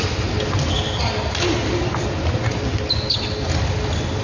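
Badminton rally sounds: a few sharp racket strikes on the shuttlecock and short high shoe squeaks on the court floor, over a steady low rumble.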